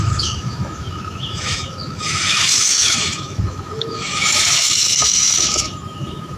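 Electric motor and gear drivetrain of a 1/10-scale RC rock crawler running in short bursts of whirring hiss as it climbs over a rock, the two loudest about two and four seconds in. A faint steady high tone runs underneath.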